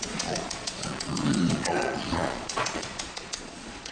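Young pigs grunting a few times near the middle, with a scatter of sharp clicks from their trotters on the slatted pen floor.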